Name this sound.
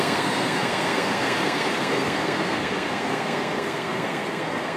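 diesel train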